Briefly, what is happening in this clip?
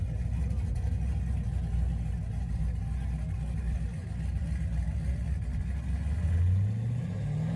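A truck's engine running with a loud low rumble.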